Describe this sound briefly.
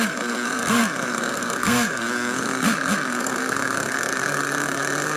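Nitro glow engine of a Redcat Tornado S30 RC truck running just after starting.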